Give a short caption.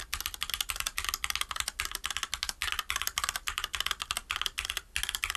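Steady typing on a Mode65 mechanical keyboard with stock, unlubed SP-Star Meteor White linear switches in an aluminum plate and GMK Darling clone keycaps, a quick run of key clacks. It comes in four stretches with short silent breaks between them, each stretch a different mounting setup (top mount or stack mount, with or without PCB foam).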